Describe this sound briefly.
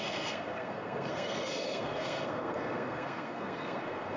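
Harsh squawking calls from a flock of white cockatoos.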